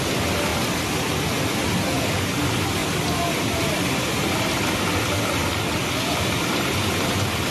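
Loud, steady din of a pachinko parlour: a dense wash of noise from the rows of machines, with faint snatches of voices mixed in.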